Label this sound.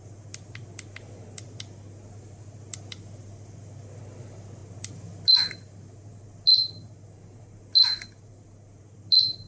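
dosimeter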